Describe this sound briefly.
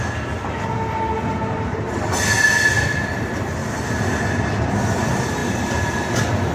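Passenger train coaches rolling slowly into a station: a steady rumble of wheels on rail, with high metallic squealing tones that come and go.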